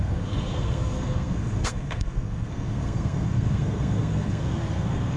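Steady low rumble of background road traffic, with two short sharp clicks about two seconds in from a spanner working on the motorcycle's timing gears.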